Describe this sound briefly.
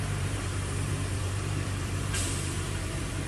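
Engines of road-work machinery, including a tractor, running steadily.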